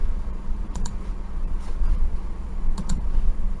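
Computer mouse clicks: a quick double click about a second in and another about three seconds in, over a faint steady low hum.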